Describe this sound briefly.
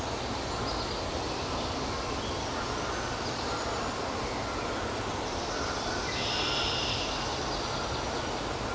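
Woodland ambience: a steady rushing background noise.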